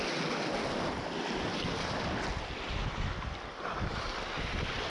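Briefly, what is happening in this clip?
Small waves washing up onto a sandy shore, with wind buffeting the microphone.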